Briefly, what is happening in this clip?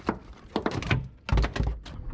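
Several irregular knocks and thuds on a boat, as gear and a netted catch are handled aboard.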